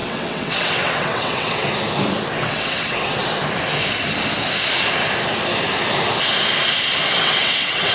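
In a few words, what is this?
gas torch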